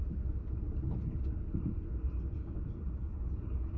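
Cabin noise inside a TGV InOui high-speed train under way: a steady low rumble with occasional short knocks.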